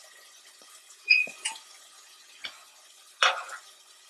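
Aluminium pressure cookers and lids knocking and clinking against each other and the gas stove grate as they are handled. There are a few separate metal knocks, one about a second in with a brief ringing, and a louder clatter near the end.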